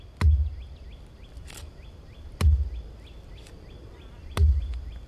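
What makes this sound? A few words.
knocks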